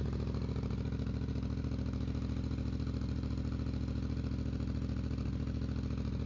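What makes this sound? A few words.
motorcycle engine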